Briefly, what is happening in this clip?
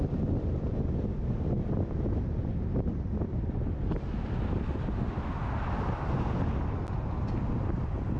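Steady wind rushing over a GoPro microphone mounted high on a minibus carried on a moving car transporter, with low road and truck noise underneath.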